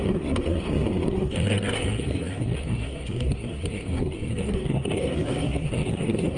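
Wind buffeting the camera's microphone as a mountain bike rolls fast down a dirt singletrack, with the tyres crunching and the frame rattling over the rough ground. A few sharp knocks come near the end.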